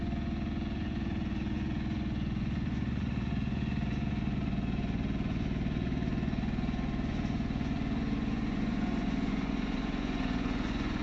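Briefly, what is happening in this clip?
Yanmar C10R tracked mini dumper's engine running steadily as the machine drives along, growing louder as it comes closer.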